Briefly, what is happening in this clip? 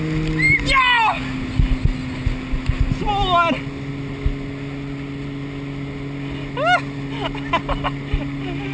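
A towing motorboat's engine drones steadily ahead.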